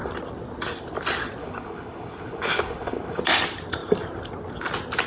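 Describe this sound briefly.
Close-miked eating of a seafood boil by hand: chewing and crunching, with many irregular clicks and crackles as crab and crawfish shells are broken and the meat is bitten.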